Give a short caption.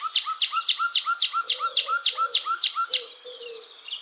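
Common nightingale singing: varied, loud phrases that include fast rattling runs of rapidly repeated notes, broken by short pauses and softer, lower notes.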